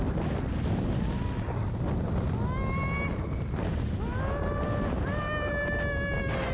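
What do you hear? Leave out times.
Strong wind buffeting the microphone with a steady roar.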